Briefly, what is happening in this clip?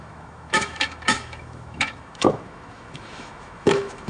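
Scattered sharp knocks and clunks of wood on wood as logs and split blocks are shifted and set down.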